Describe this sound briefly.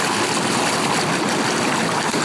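Pool water splashing and sloshing as two swimmers kick along near the surface: a steady wash of water noise with a few small ticks.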